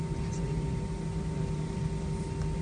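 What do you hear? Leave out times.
Inside the cabin of an Airbus A320 taxiing on the ground.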